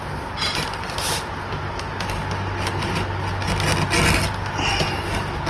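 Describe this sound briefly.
Keen No. 3 edge beveler scraping along the edge of a vegetable-tanned leather belt strap in repeated irregular strokes, shaving off thin curls of leather, over a low steady hum.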